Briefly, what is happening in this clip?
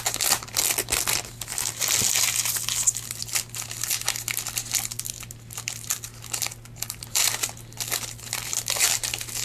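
Foil packs of 2017 Unparalleled football cards being crinkled and torn open by hand.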